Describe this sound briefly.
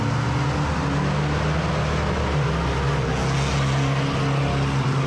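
4x4 off-road engines revving hard under load while driving through deep mud.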